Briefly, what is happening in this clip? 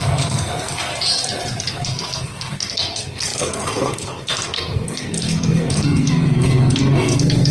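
Chicken pieces deep-frying in hot oil: a steady sizzle full of crackles and pops. The oil sputters more than usual because of the egg on the chicken.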